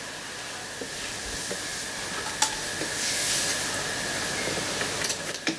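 High-voltage arc from a ZVS driver and flyback transformer running inside a clear incandescent light bulb: a steady hiss with a thin high whine, and sharp snaps about two and a half seconds in and again near the end as the arc strikes inside the bulb.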